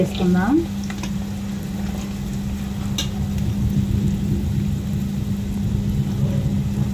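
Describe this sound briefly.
Chopped onions and green chillies sizzling as they fry in oil in a nonstick kadai, with scattered sharp clicks and pops over the steady frying noise.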